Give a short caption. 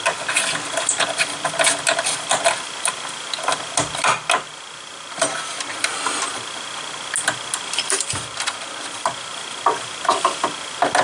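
Irregular small clicks and ticks of a precision screwdriver turning terminal screws and wires being pushed into screw terminals on a relay board.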